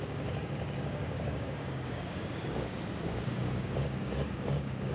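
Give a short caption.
Diesel pulling tractor under full throttle through a pull.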